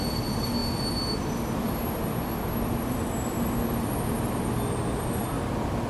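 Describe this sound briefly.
A Taiwan High Speed Rail 700T electric train arrives on an underground station platform.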